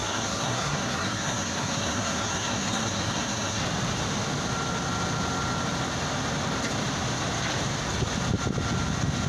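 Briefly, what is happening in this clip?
Diesel engines of a UD Quester concrete mixer truck and a truck-mounted concrete pump running steadily while the mixer discharges concrete into the pump.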